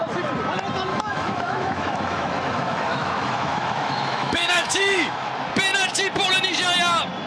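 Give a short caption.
Stadium crowd noise: a steady din of many voices.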